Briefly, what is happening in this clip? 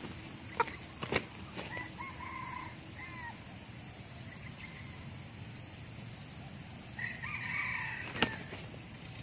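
Red junglefowl roosters facing off.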